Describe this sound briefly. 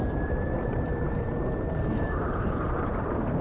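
Underwater cetacean calls.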